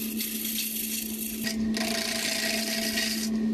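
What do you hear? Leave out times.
Wood lathe motor humming steadily while a gouge cuts a spinning boxwood blank, a loud scraping, shaving sound broken by short pauses as the tool is lifted and re-set.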